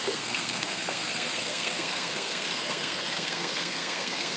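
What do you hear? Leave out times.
Water running over rocks in a small garden stream and waterfall, a steady rush that grows gradually louder.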